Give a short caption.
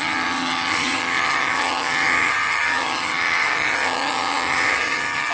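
CODOS pet clipper with a 13 mm ceramic blade running with a steady electric buzz as it shaves a dog's tangled, matted coat.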